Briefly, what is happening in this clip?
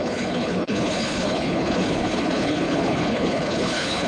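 Freight train's autorack cars rolling past: a steady, loud rumble and clatter of steel wheels on the rails.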